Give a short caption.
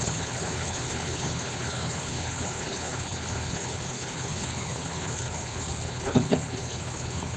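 Fish and brinjal curry simmering in a pan, a steady bubbling sizzle. A couple of brief knocks stand out.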